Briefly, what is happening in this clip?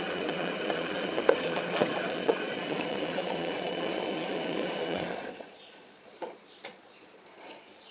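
Front-loading washing machine tumbling a load: the drum motor runs steadily with water sloshing and a few knocks.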